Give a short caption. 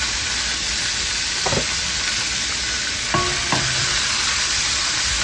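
Battered chicken and conch frying in hot oil in a shallow pan, a steady sizzle, with a few sharp clicks of a metal spatula against the pan.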